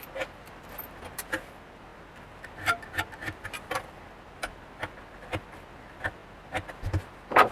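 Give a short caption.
Scattered small clicks and light metallic taps of parts and tools handled at a workbench while a gasket is fitted onto a metal adapter plate, over a faint steady hiss.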